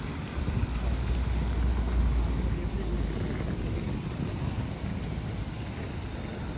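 Wind rumbling on the microphone, strongest for a few seconds near the start, over a steady wash of outdoor city noise.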